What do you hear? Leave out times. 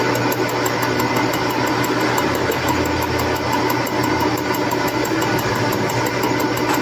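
Metal lathe running and turning a metal shaft, a steady hum of the motor and gearing with the cutting tool working the metal.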